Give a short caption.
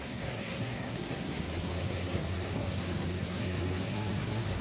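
Radial aircraft engine running with its propeller turning, loud, under a heavy rushing noise.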